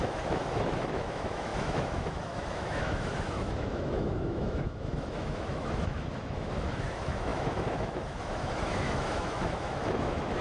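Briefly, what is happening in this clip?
Loud, steady rush of airflow buffeting the microphone of a camera mounted on a hang glider in flight, as the glider descends low toward landing.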